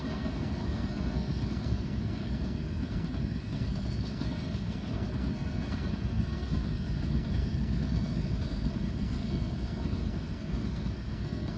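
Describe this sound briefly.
A freight train's covered hoppers and boxcars rolling steadily past, their wheels clicking rapidly on the rails over a continuous rumble, heard from inside a car.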